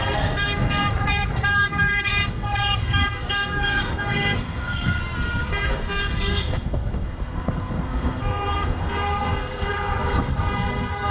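Car horns honking in celebration: quick repeated beeps, about three a second, for the first half, then longer held blasts. A steady low rumble of wind and traffic runs underneath.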